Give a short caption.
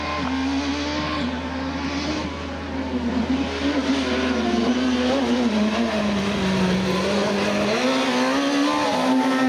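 Rally cars at full throttle on a tarmac stage. The engine note climbs and drops sharply through the gear changes as a car passes.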